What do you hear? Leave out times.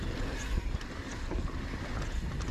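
Wind rushing over an action-camera microphone and mountain bike tyres rolling over a dirt and gravel trail at speed, with the occasional click and rattle from the bike over bumps.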